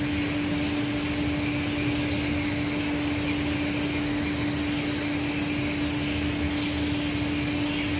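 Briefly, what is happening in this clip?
1988 Aschersleben SZ guideway grinding machine running, its angled grinding head working along a guideway: a steady motor hum under an even grinding hiss.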